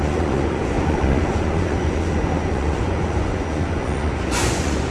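R46 subway car running on the rails: a steady rumble and rail noise, with one short hiss about four and a half seconds in.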